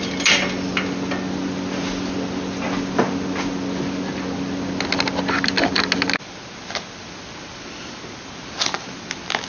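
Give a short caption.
Sharp clicks of a plastic kitchen utensil knocking against a metal S-hook as it is hung on a wire rack, over a steady low hum.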